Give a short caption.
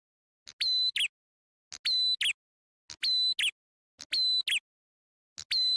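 Looped lure recording of prenjak atas (ciblek klawu) calls.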